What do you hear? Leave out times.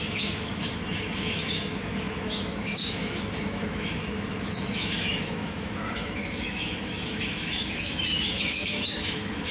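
Dense chorus of caged small parrots and finches chirping and squawking over each other without a break, with a steady low hum underneath.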